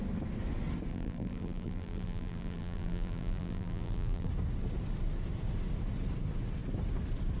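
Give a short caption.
GMC pickup truck's engine pulling hard under acceleration, heard from inside the cab.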